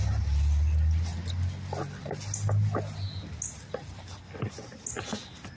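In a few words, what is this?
bird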